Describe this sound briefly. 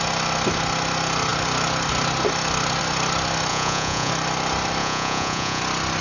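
Small gas engine of a CountyLine log splitter running steadily.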